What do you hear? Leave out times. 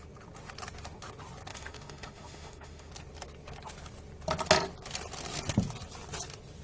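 Scissors snipping through a plastic courier mailer bag in a run of small clicks.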